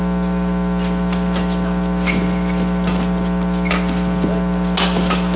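Steady electrical hum on the broadcast feed under the sounds of badminton play: sharp racket-on-shuttlecock hits roughly once a second, with a few short shoe squeaks on the court.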